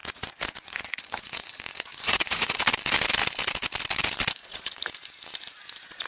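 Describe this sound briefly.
Handling noise from working plastic drain fittings by hand overhead: crinkling and rustling with many small clicks.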